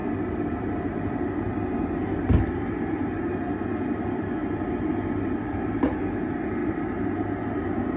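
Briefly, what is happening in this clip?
Dental lab dust-extraction trimming box running with a steady whirring hum while a handpiece bur works on a milled zirconia full-arch bridge.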